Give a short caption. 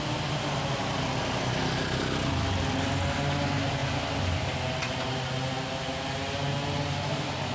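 Road traffic.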